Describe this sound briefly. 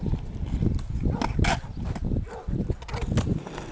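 Skateboard rolling on rough concrete, its wheels rumbling in repeated runs, with sharp clacks of the tail popping and the board landing during flatground tricks such as a kickflip and a full cab.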